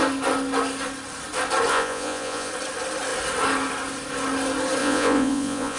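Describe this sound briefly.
Hose spray-gun jet hissing and drumming against the inside of a hot steel brewing vessel, with an on-and-off low hum and a few sharp cracks as the cold water hits the still-hot tank and raises steam.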